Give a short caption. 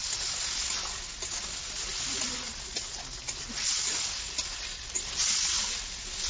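Pork, potatoes and greens sizzling in a metal wok over a wood fire while being stirred with a metal spatula. The sizzle swells and fades in waves, with frequent sharp clicks of the spatula striking the pan.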